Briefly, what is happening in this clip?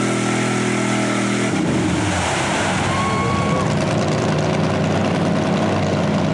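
A lifted Chevy mud truck on tractor tires, its engine run hard through a mud pit.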